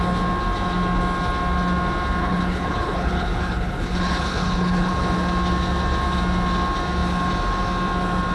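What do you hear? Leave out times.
Steady drone of a heavy vehicle's engine running.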